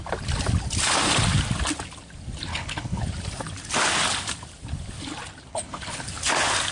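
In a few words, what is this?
bucket bailing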